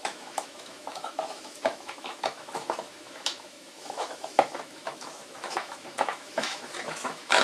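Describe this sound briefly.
Irregular plastic clicks and clacks as 18650 cells are pushed by hand into black plastic cell-holder frames and the holders snap into place.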